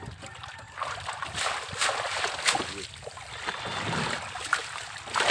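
Shallow pond water splashing and sloshing as a seine net full of fish is hauled through it, with several sharper splashes in the middle and one near the end.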